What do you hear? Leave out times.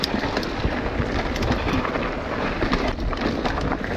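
Mountain bike ridden on a dry dirt and gravel trail, heard from a handlebar-mounted camera: steady tyre crunch on loose ground with a constant clatter of small knocks and rattles from the bike, over a low rumble.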